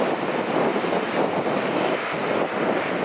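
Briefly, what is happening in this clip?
Four-engine Airbus A380 jet engines running at taxi power: a steady, even jet noise with no change in pitch.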